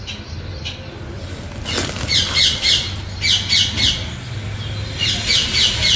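A bird calling in runs of short, quickly repeated descending notes, about three or four a second. The runs come again and again from about one and a half seconds in.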